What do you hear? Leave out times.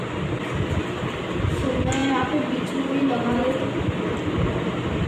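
Steady background hiss and hum.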